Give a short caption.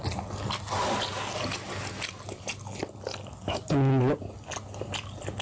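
Close-miked eating: wet chewing and lip-smacking as rice and fried fish are eaten by hand, many quick irregular mouth clicks.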